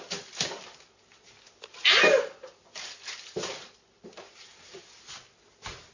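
Refrigerator handling: the door is pulled open, a plastic bag of chicken is set inside among the shelves with scattered rustles and knocks, the loudest a brief noise about two seconds in, and the door shuts with a low thump near the end.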